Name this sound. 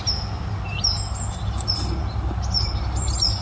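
bird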